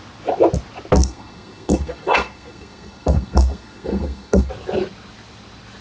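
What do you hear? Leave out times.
Irregular metal knocks and clanks, a dozen or so, from hand work on a truck engine's belt pulleys and brackets during a belt change.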